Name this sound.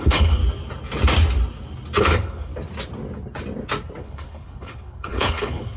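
dirt bike kickstart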